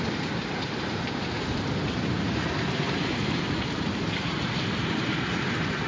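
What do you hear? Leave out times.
Heavy thunderstorm downpour: rain falling hard and steadily, a dense hiss of drops on surfaces.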